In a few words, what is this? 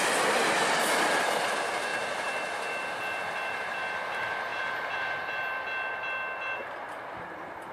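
crossing bell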